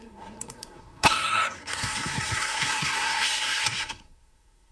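A canned air horn gives one short, very loud blast about a second in. It is followed by about two seconds of loud rushing noise with a slowly falling pitch that fades out.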